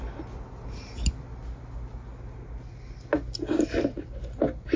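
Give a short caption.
Small, sharp clicks and taps of hobby tools against a plastic scale-model engine as fine solder wire is worked into place.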